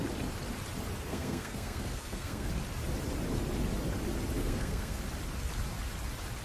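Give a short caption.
Thunderstorm.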